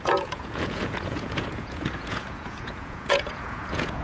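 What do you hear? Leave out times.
Wood being split or struck on a homemade zelkova chopping block.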